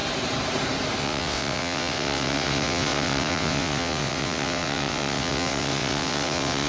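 Sea waves washing onto a rocky shore, a steady, even rushing noise with no breaks.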